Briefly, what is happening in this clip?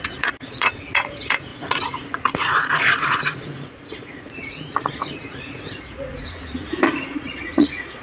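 Stone pestle pounding in a stone mortar.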